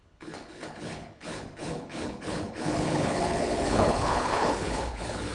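Tool work on the metal trailer door to shift the handle fitting slightly so the latch lines up: a run of about eight quick scraping strokes, then a power tool running steadily for about three seconds, louder than the strokes.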